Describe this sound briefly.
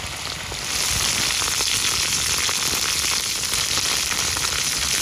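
Rhinoceros beetles deep-frying in hot oil in a pan over a wood fire: a dense, steady sizzle.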